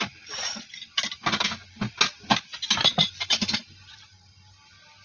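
Metal clinking and clanking from steel drill pipe and tools being handled at a water-well drilling rig: a quick, irregular run of sharp knocks that stops about three and a half seconds in, leaving a faint low hum.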